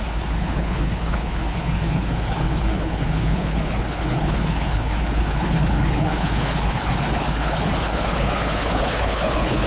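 Flowing river water making a steady rushing noise.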